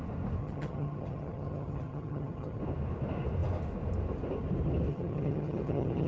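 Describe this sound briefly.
Keihan electric train running at speed, heard from inside the passenger car: a steady rumble of wheels and running gear with a faint steady high hum.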